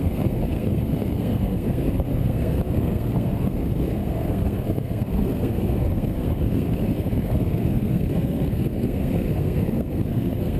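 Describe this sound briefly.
Steady, loud rumble of a car driving at highway speed: tyre, road and wind noise picked up by a camera mounted outside on the car's hood.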